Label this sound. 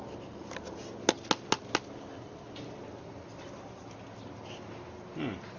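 gold pan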